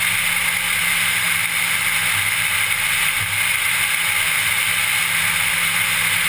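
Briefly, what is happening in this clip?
Car engine and tyre/road noise inside a moving car's cabin, running steadily at cruising speed, with a constant high-pitched tone over it.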